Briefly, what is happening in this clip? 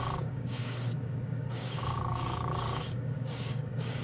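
GSI Creos PS-289 airbrush with a 0.3 mm needle spraying metallic paint in repeated short bursts of hissing air as the trigger is pressed and released, several bursts carrying a whistling tone. A steady low hum runs underneath.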